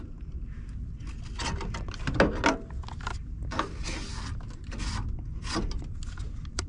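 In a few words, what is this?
power drill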